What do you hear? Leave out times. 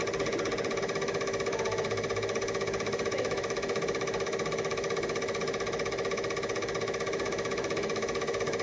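8mm film projector running with a steady mechanical whir and rapid flutter, unchanged across the shots.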